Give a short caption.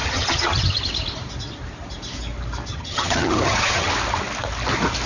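Pool water splashing and sloshing as a dog swims.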